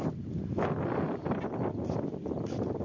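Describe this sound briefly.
Wind buffeting a phone's microphone in irregular gusts, a loud low rumbling rush with sudden surges.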